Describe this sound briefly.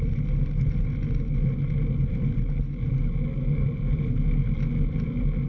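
Loud, steady rumble and rattle of a mountain bike riding fast over a dirt and leaf-covered trail, picked up by a camera mounted on the front fork right beside the wheel, with wind noise on the microphone.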